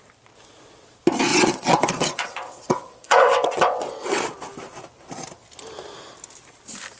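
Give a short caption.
Small metal ash tool scraping and scooping clumped ash mixed with oil-dry absorbent across the floor of a steel Breeo fire pit.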